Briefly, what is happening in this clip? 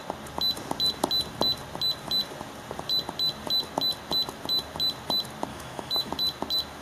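iCarsoft i930 handheld diagnostic scanner beeping at each key press as its menus are scrolled.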